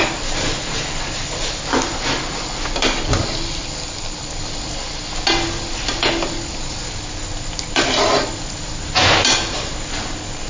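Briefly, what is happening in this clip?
Gulgule (jaggery-and-semolina fritters) deep-frying in hot oil with a steady sizzle, while a metal slotted spoon turns them, clinking and scraping against the pan about a dozen times at irregular moments.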